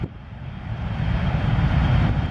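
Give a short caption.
Jet airliner engines running with a heavy, loud rumble.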